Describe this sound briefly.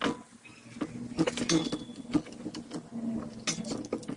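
Scattered knocks and clatter of tools and pieces of wood being handled on a workbench.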